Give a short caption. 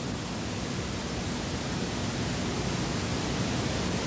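Steady hiss of static with a faint low hum underneath, growing slowly louder: the noise of the recording itself, with no sound from the room.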